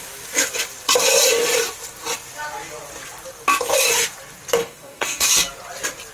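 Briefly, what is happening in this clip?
Steel spoon stirring and scraping thick mutton masala around a metal pot in about six irregular strokes, with the masala sizzling in the hot pot.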